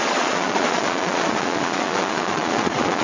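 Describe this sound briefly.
Steady, loud rush of turbulent white water in the river below the footbridge.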